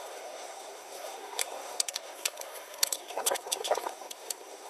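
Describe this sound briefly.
Hand tools and bolts clinking and rattling against metal as the alternator's mounting bolts are refitted.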